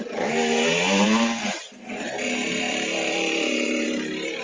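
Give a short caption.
Small petrol engine of a child's mini dirt bike revving.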